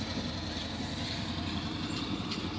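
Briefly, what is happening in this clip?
A boat engine idling with a steady low rumble.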